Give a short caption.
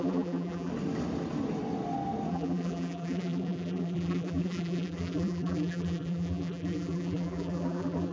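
A red Keikyu 1500-series electric train passes close by over a level crossing.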